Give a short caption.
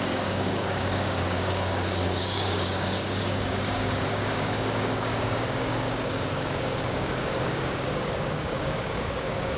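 Heavy diesel truck engine running at low revs as a heavily loaded dump truck passes.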